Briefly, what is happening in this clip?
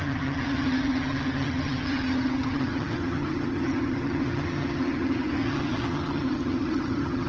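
Ambient soundscape.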